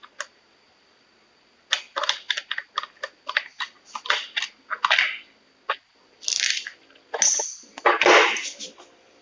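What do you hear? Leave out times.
Small screwdriver unscrewing screws from a plastic Rocia ceiling-fan speed regulator switch.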